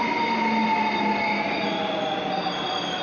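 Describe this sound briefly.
Korail Line 1 electric multiple-unit commuter train running into the station alongside the platform. The whine of its electric motors falls in pitch as the train slows, over steady wheel and running noise.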